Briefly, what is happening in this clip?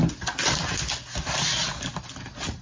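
A cardboard shipping box being opened by hand: the tape cut, the flaps pulled open and the contents lifted out of shredded-paper filler, with rustling and scraping cardboard and several sharp knocks.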